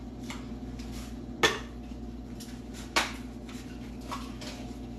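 Ice cubes dropped into a blender jar of juice, clinking against the jar: two sharp knocks about a second and a half apart, with several lighter clicks around them.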